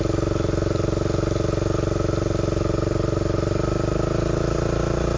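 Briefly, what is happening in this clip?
Honda ATC 350X three-wheeler's single-cylinder four-stroke engine running steadily under way on a freshly installed reconditioned Keihin carburetor.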